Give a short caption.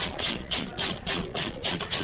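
Scales being scraped off a large wavy-lined grouper with a rasping scaler and knife.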